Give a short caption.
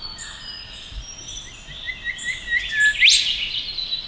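Bush birds calling, including whistled calls that sweep sharply upward.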